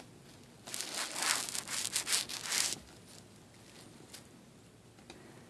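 Cat's fur rubbing against the phone's microphone: a scratchy rubbing noise, close and loud, starting about half a second in and lasting about two seconds. A few faint ticks follow.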